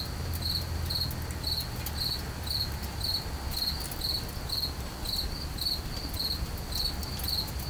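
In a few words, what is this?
cricket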